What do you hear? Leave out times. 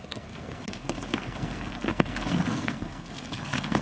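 Jeep Wrangler crawling over rocks in low range: a faint low engine hum under irregular crunches and knocks of tyres, rocks and footsteps on loose stone.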